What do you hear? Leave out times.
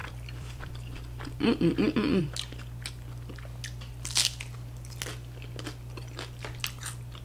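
Close-miked crunching and chewing of a hard corn taco shell, a run of sharp, crisp crunches.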